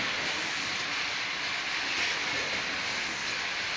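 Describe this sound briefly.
Stand-up zipper pouch packing machine running: a loud, steady mechanical hiss with a sharp click now and then.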